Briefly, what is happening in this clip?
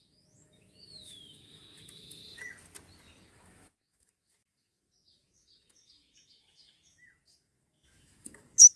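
Cinereous tit (gelatik wingko) singing.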